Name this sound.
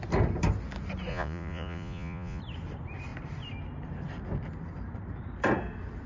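thump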